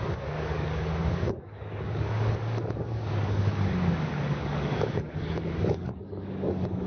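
Wind buffeting the microphone over the low, steady drone of a distant engine: a 1999 Jeep Cherokee XJ with an APN header, high-flow cat and Magnaflow Magnapack exhaust, running at low revs far off.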